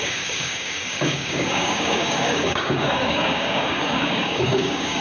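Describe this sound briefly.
Rice vermicelli and vegetables sizzling and steaming in a hot wok with a little water just added, while a metal spatula scrapes and strikes the wok a few times.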